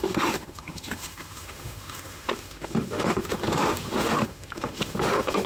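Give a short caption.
Water splashing and dripping as muddy plastic toy vehicles are lifted and rubbed in a tub of water, with irregular knocks of plastic.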